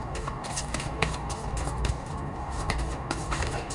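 Tarot deck being shuffled in the hands: faint, irregular clicks of cards sliding and tapping together.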